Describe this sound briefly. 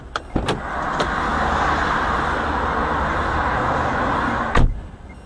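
Car crash.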